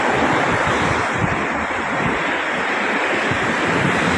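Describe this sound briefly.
Wind buffeting the microphone in irregular gusts over a steady rushing noise.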